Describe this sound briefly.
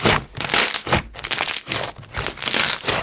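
Bluebubble Cream, a thick and glossy slime with marshmallow beads, being squished and stretched by hand, giving a dense, continuous run of crackling bubble pops.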